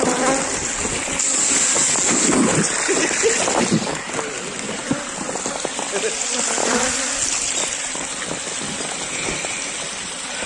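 Honeybees buzzing close around the microphone, the buzz swelling and fading as individual bees pass. They are agitated, defensive bees from a swarm chasing the beekeepers.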